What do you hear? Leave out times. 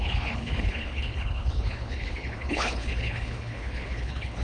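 Birds chirping in short scattered bursts over a low, steady wind rumble on the microphone.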